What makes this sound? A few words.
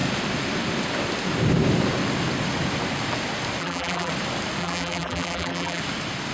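thunderstorm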